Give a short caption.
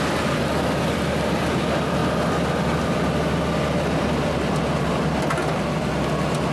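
Single-engine floatplane's piston engine and propeller running steadily, heard from inside the cabin as a loud, even drone.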